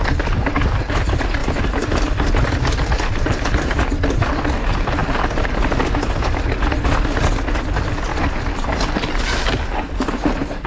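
Mountain bike ridden over a rocky, stony trail: a dense, continuous clatter of knocks and rattles from tyres and bike over a steady low rumble.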